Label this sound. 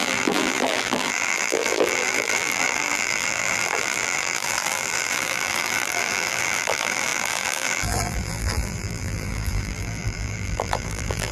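embers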